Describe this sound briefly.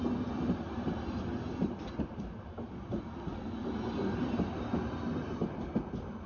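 Hellenic Train passenger train passing a few metres away, a steady loud rumble with the wheels clattering over the rail joints.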